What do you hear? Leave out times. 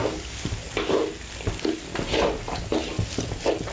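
Wooden spatula stirring and tossing fried rice with sausage in a hot metal wok.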